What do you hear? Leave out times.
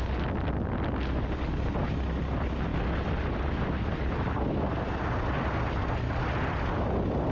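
Wind buffeting the microphone on a moving motorcycle, a loud continuous rush with a deep rumble, over the bike's engine and road noise.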